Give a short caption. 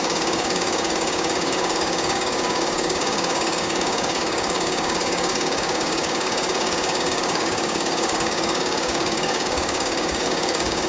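Motion-picture film projector running: a steady, unbroken mechanical clatter. This is the sound of the old game film being projected, not sound from the game.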